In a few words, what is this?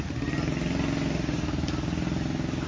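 motorcycle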